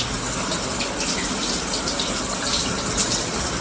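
Running shower water: a steady hiss with a few faint splashes.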